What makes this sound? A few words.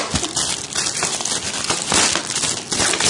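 wrapping paper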